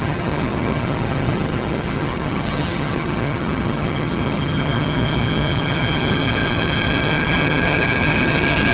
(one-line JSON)
{"title": "Acropoli-Syngrou, Athens, Greece - (533) Metro ride from Acropoli to Syngrou", "date": "2019-03-09 16:16:00", "description": "Binaural recording of a metro ride with line M2 from Acropoli to Syngrou.\nRecorded with Soundman OKM + Sony D100.", "latitude": "37.97", "longitude": "23.73", "altitude": "84", "timezone": "Europe/Athens"}